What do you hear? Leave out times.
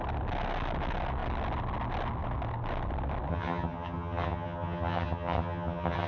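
Motorcycle riding at steady road speed: a constant, loud engine drone mixed with heavy wind rush on the microphone.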